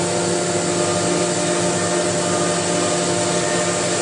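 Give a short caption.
CNC router spindle running steadily while its bit carves a groove in a wood board: a constant whine of several steady tones over a hiss of cutting, shifting slightly in pitch a few times as the cut changes.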